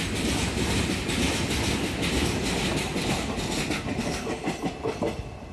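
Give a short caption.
A long freight train's covered wagons rolling past, their wheels clacking steadily over the rail joints over a loud rumble.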